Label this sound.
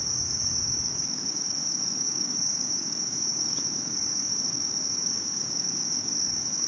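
insects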